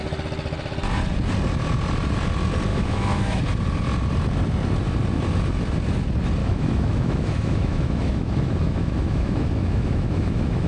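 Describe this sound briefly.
Motorcycle riding.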